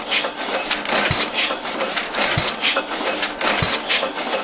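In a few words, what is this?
printing press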